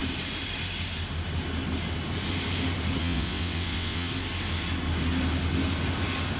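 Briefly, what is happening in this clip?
A lash-up of diesel-electric freight locomotives approaching and passing close by, their engines making a loud steady low drone. In the later part the clatter of wheels over the rails joins in as the units go past.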